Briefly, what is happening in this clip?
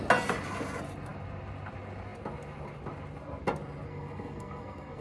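Metal cookware knocking on a camp stove.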